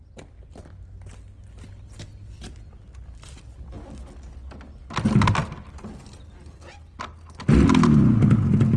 At the village parking place nearby a meeting point for biker. A man walks to his machine, sits on it, starts the engine and drives away. The sound resonating in the silent valley.
Kautenbach, Motorrad
Beim Dorfparkplatz nahe einem Treffpunkt für Motorradfahrer. Ein Mann geht zu seiner Maschine, setzt sich darauf, startet den Motor und fährt fort. Das Geräusch klingt im stillen Tal nach.
Kautenbach, motocycles
Sur le grand parking dans le village, à proximité d’un point de rendez-vous pour les motards. Un homme marche vers sa moto, s’assoit dessus, démarre le moteur et part. Le son résonne dans la vallée silencieuse.
Project - Klangraum Our - topographic field recordings, sound objects and social ambiences
Luxembourg, 10 August 2011